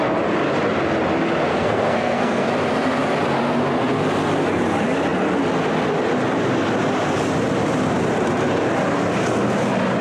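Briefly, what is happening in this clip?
A field of WISSOTA Midwest Modified dirt-track race cars at racing speed, their V8 engines loud and continuous as the pack circles the track.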